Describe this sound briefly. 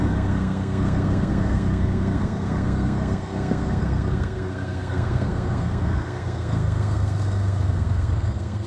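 ATV engine running at steady, low trail-riding revs, heard from on board the moving machine.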